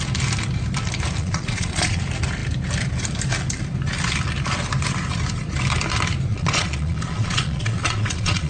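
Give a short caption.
Sheet of brown paper, folded into many layered pleats, crinkling and crackling in irregular small bursts as the hands squeeze and shape it, over a steady low hum.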